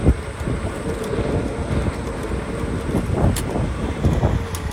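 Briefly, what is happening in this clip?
Scooter ride: wind buffeting the microphone over the low rumble of the wheels on the road, with a steady whine underneath and scattered knocks and rattles over bumps.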